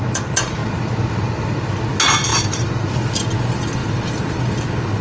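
Metal mesh strainer knocking against the rim of a stainless steel pot as fried bacon pieces are tipped in: two light taps, then a louder clatter about two seconds in. A wooden spoon then stirs the bacon through the cooked onions and sauce.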